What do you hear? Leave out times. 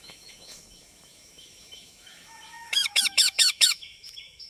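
Young Indian ringneck parakeets calling.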